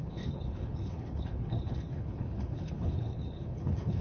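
Passenger train carriage rolling along the track, heard from inside as a steady low rumble, with a high, pulsing chirp that comes and goes over it.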